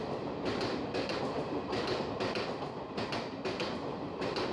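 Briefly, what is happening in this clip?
Passenger coaches of the Mumbai CST–Nagpur Duronto Express passing through at speed, their wheels clattering over the rail joints in a fast, even clickety-clack over a steady rumble.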